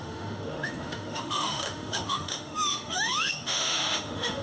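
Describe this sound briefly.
A group of caged green parakeets calling.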